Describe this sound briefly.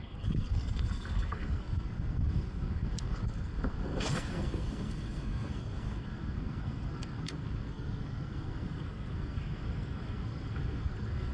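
Steady low rumble of wind and water around a kayak, with scattered clicks and knocks of fishing rod and reel being handled.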